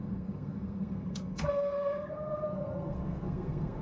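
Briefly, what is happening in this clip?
IDEC evaporative cooling unit's belt-driven supply fan running steadily with a low hum, switched on in manual mode.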